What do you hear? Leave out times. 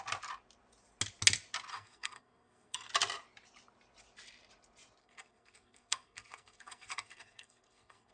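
Scattered sharp plastic clicks and snaps as the palmrest top cover of an HP Pavilion dv6000 laptop is unclipped from the chassis, after a screwdriver works out a last screw.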